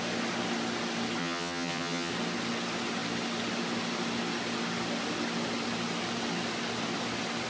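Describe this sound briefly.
Steady hum and hiss of running machinery: a constant low tone under an even noise that does not change.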